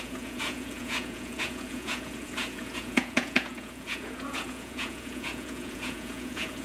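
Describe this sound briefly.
A lemon rasped across a microplane zester in repeated short scraping strokes.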